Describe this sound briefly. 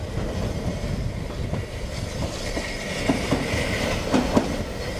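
Ffestiniog Railway narrow-gauge steam train pulling away.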